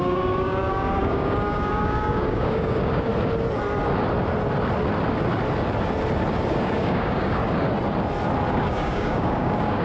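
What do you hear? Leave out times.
Yamaha motorcycle engine accelerating hard.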